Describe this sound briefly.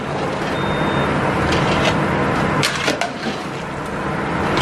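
Long metal ladle stirring meat and onions in a large aluminium stockpot, scraping and knocking against the pot now and then, over a steady, loud roar of commercial kitchen equipment with a low hum.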